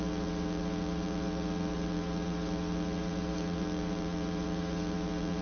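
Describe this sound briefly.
Steady electrical mains hum, a low buzzing drone with a ladder of even overtones and no other sound.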